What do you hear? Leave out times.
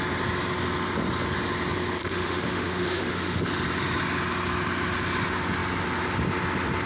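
Engine of heavy cable-pulling machinery running steadily, with a few faint knocks.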